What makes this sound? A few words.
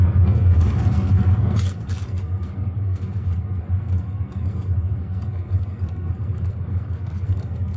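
wax flakes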